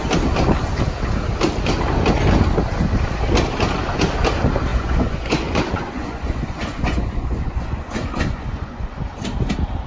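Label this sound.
steam train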